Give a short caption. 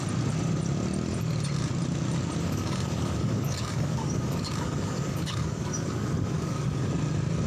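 Motorcycle and scooter traffic running close by, a steady engine hum heard from a bicycle riding along the street, with scattered sharp clicks.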